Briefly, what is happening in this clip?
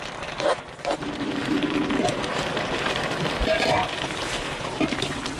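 Metal spatula scraping and clanking against a wok as fish and tomatoes are stir-fried, over the hiss of the food sizzling. The clatter is irregular.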